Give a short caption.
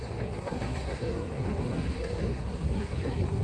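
Freight cars of a long mixed train (boxcars, tank cars, autoracks) rolling past close by: steady rumble of steel wheels on the rails with rhythmic clacking over rail joints, swelling and easing as different cars pass, and faint high-pitched wheel squeal at times.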